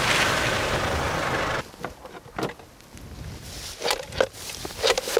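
A steady rushing noise that cuts off about one and a half seconds in. Near the end come several sharp clacks as a rising plate meter is plonked down into the pasture to measure grass height.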